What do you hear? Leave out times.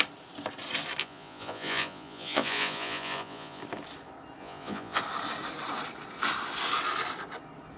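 Small plastic toy figurines being handled and moved about on a wooden tabletop: scattered light taps and knocks mixed with several stretches of scraping and rubbing.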